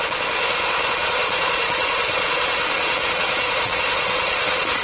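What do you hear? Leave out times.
Kia Sorento 2.2-litre D4HB diesel being cranked over by the starter without firing, because its fuel system is still empty after a high-pressure fuel pump replacement.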